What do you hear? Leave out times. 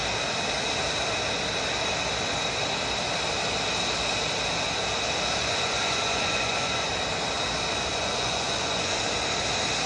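F-35 fighter jets' F135 turbofan engines idling on the ramp: a steady rushing noise with a steady high whine over it.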